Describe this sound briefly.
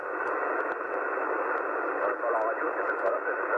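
CB radio receiver on 27 MHz upper sideband: after a short quiet gap, a loud band of static hiss comes up with another station's voice faint and hard to make out beneath it, as with a weak signal under heavy interference.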